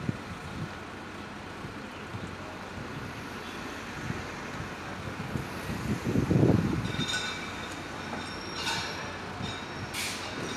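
City street traffic noise, a louder low rumble of a passing vehicle about six and a half seconds in, then high brake-like squealing with a few short hissing bursts near the end.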